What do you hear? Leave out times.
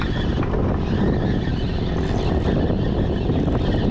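Strong wind rumbling on the microphone over a boat's motor running under way, a loud, steady, low noise.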